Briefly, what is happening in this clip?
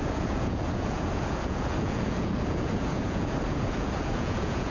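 Steady road and wind noise from a car being driven: a low rumble with a hiss over it, unchanging throughout.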